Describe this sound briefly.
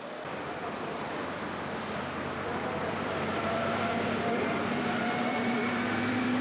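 Motorcycle engine running loudly.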